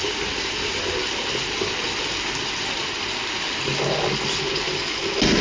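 Soaking water draining from a plate-covered bowl of noodles into a stainless steel sink, with a loud clatter of crockery about five and a half seconds in.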